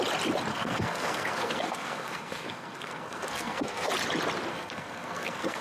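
Pool water splashing and sloshing as children swim, with irregular splashes from their kicks and strokes; the sharpest splash comes about three and a half seconds in.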